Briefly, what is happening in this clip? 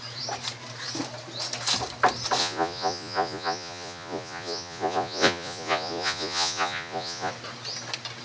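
Small birds chirping over and over in quick short notes, with scattered sharp clicks and knocks of sticks being handled and laid on a small wood fire, and a faint steady low hum.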